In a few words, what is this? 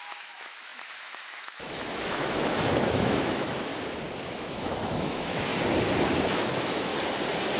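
surf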